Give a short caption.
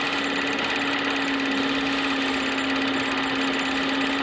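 Film projector running: a steady mechanical whir over a constant low hum.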